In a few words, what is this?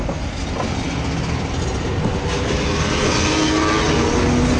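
rumble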